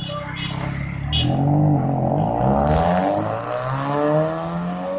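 Toyota Yaris TRD's 1.5-litre 1NZ-FE four-cylinder through an HKS Hi Power muffler with no resonator, accelerating away. The exhaust note climbs in pitch, drops back at a gear change about two and a half seconds in, then climbs again until another shift near the end.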